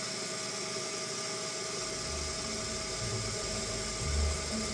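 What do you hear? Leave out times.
Proxxon PD 250/e mini lathe running steadily with a whine while a boring bar cuts inside a chromoly steel workpiece.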